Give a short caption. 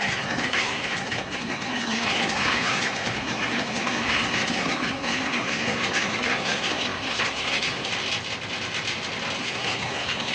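Steady rushing noise of floodwater and rain on a flooded street, with a vehicle engine running low underneath.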